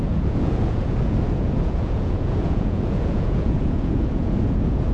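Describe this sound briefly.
Steady wind rushing over the microphone with the low rumble of a car driving along the road.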